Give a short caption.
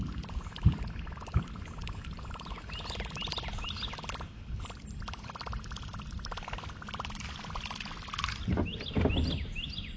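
Baitcasting reel being cranked steadily as a topwater lure is retrieved.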